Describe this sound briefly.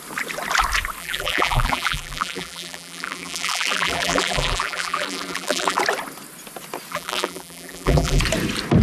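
Scattered hollow knocks and bumps on a Perception Pescador 10 sit-on-top plastic kayak as the angler shifts his weight and gear.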